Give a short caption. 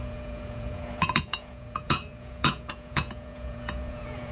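Aluminium soft-plastic bait mold plates clinking and knocking as they are pulled apart and handled: two clusters of sharp metal clicks, over a steady hum.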